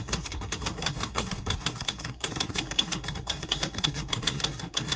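Steady touch-typing on a 1956–58 Tower Chieftain manual portable typewriter, an Olivetti-made machine close to the Lettera 22: a quick, even run of typebar strikes, several a second, with no pauses.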